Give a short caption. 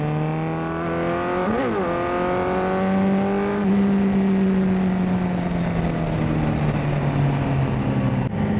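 Suzuki GSX-R750 inline-four engine accelerating hard from low speed, rising quickly and dropping in pitch at three quick upshifts.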